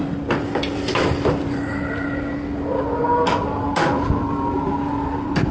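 Sharp clicks and knocks of hands working parts inside an opened microwave oven's metal chassis while fitting the high-voltage capacitor and diode. There is a cluster of clicks in the first second and a half, and a few more near the middle and near the end, over a steady low hum.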